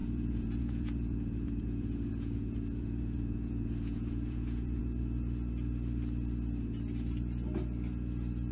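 A steady low machine hum made of several fixed tones, unchanging throughout.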